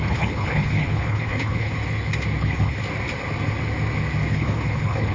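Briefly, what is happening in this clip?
A charter boat's engine running with a steady low drone, with a few light knocks on deck.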